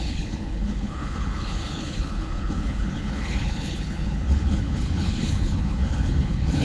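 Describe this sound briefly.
Double-stack intermodal freight train rolling past at a grade crossing: a steady rumble with the regular clickety-clack of the cars' wheels over the rails, heard from inside a car.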